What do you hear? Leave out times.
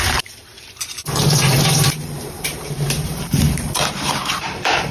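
A string of short, abruptly cut kitchen sounds.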